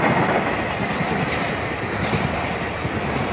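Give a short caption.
A JR Freight EF210 electric locomotive and its container wagons pass at speed, the wheels clacking over rail joints under a loud rolling rumble.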